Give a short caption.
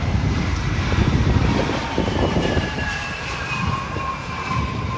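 Airbus A320 jet landing.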